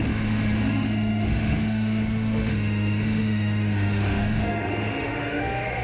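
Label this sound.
tractor engine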